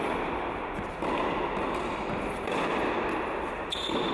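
Tennis ball knocked back and forth in a rally: three sharp racket strikes and court bounces, roughly a second and a half apart, echoing in a large indoor tennis hall over a steady background hum.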